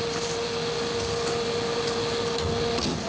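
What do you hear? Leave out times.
Mailsafex mail-screening cabinet humming steadily as it runs.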